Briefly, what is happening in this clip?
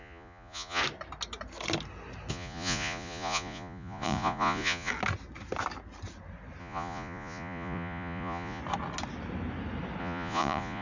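A set of car keys with a flip-key remote being handled, giving irregular clusters of sharp clicks and small rattles, like keys jangling and buttons being pressed.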